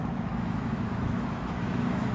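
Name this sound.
engine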